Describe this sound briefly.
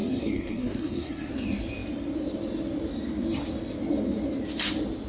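Garden birds chirping in short scattered calls over a steady low hum.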